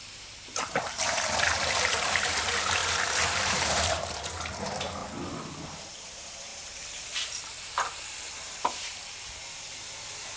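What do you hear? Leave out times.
Flour-coated chicken breast sizzling as it pan-fries in oil, a steady hiss that slowly fades.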